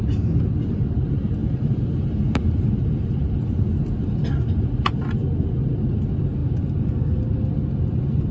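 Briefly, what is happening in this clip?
Steady low rumble inside a jet airliner's cabin as it taxis on the ground, with the engines at idle and the wheels rolling over the taxiway.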